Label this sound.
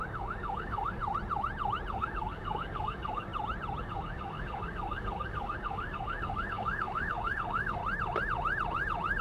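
siren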